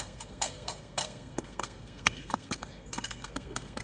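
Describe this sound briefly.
A drill squad's hand slaps and boot stamps on pavement.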